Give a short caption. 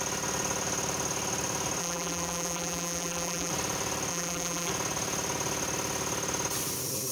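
Harbor Freight 3 HP air compressor running steadily, driven by its newly wired 220 V Smith & Jones replacement motor, which is working properly.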